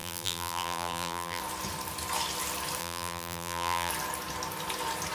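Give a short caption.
Sliced plantain deep-frying in a pan of hot oil: a steady sizzle and bubbling that swells and eases several times.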